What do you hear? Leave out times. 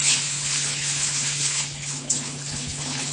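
Kitchen tap running while vegetables are rinsed under the stream, with a plastic bag crinkling now and then as it is handled. A steady low hum runs underneath.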